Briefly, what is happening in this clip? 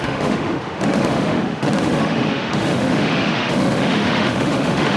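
Aerial fireworks shells bursting in rapid, overlapping volleys, a continuous barrage of booms and sharp reports.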